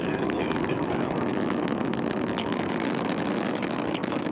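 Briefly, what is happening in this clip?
Antares rocket's first-stage engines climbing away after liftoff.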